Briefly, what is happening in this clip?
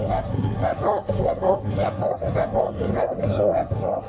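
Several dogs, Rottweilers among them, barking rapidly and without pause: many short overlapping barks and yips.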